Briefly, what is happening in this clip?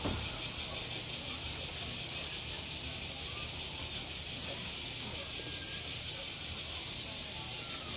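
Steady high-pitched insect chorus.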